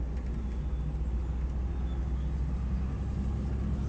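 Steady low engine rumble and road noise inside a moving MAZ-105 articulated city bus.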